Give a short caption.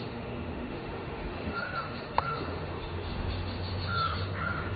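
A mix of wild birds calling.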